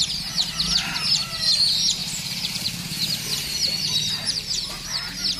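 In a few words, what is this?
chicken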